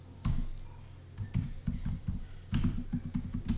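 Computer keyboard typing: a single keystroke, then two quick runs of keystrokes with a short pause between them.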